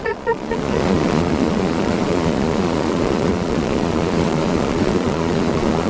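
Fast-flowing mountain river rushing over rocks, a steady water noise close to the microphone that sets in about half a second in.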